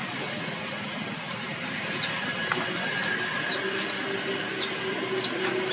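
Young long-tailed macaques squealing during a play-fight: a rapid string of short, high-pitched, falling squeaks that starts about one and a half seconds in.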